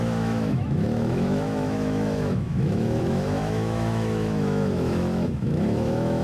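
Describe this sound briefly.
Lifted mud-racing ATV's engine revving hard, again and again, as its big mud tires spin and churn through deep mud.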